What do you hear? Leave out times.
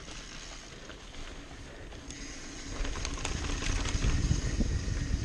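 Mountain bike riding fast down a dry dirt and gravel trail: wind buffeting the camera microphone, tyres rolling over loose dirt, and the bike rattling and knocking over bumps.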